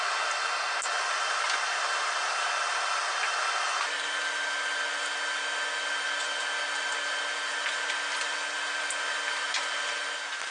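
Steady workshop background hum and hiss, its tone changing slightly about three and a half seconds in, with a few light, sharp clicks as hoses and cables are handled, the loudest near the end.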